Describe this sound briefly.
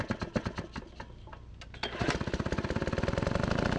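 An engine sputtering with uneven pops and knocks.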